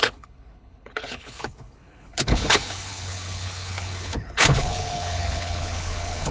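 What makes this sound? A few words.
power window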